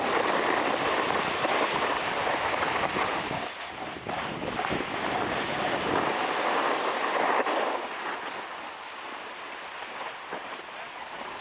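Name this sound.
snowboard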